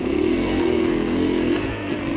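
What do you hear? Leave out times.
Dirt bike engine running under the rider on a rough trail.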